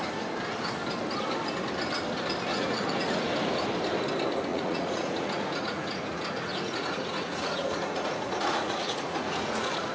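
Arrow Dynamics steel roller coaster train running along its track: a steady mechanical clatter with rapid clicking.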